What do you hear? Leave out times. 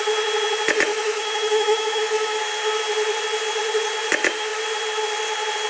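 Random orbital sander running steadily with a high whine, levelling keyed scratches in car paint with P240 paper.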